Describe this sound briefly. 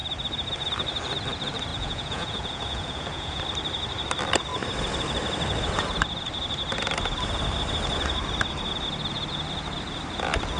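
Autumn insects trilling steadily at one high pitch, a continuous finely pulsing chirp, over a low background rush. A few sharp clicks stand out along the way.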